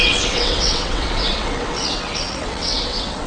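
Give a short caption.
Birds chirping.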